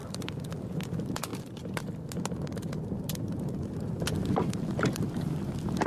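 Small wood fire of kindling and split logs crackling, with sharp pops scattered through a low hiss and a couple of louder pops in the second half.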